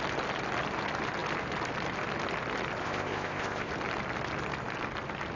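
A large crowd applauding, many hands clapping together steadily, easing off slightly toward the end.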